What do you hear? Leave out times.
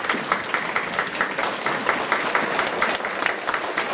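A large crowd of schoolchildren applauding, with many hands clapping densely together.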